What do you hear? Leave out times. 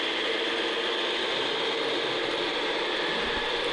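Scale RC construction models running: the geared drivetrains of a loaded RC dump truck with trailer and a tracked RC bulldozer, giving a steady mechanical gear noise.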